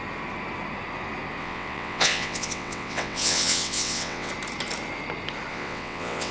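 Hand tools working on engine cylinder head nuts: a sharp metallic click about one and a half seconds in, then a run of quick ratchet-like clicks with a short rustle in the middle, and a few more clicks near the end.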